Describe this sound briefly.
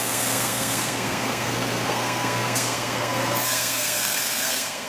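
Mori Seiki MV-65/50 CNC vertical machining center running under power.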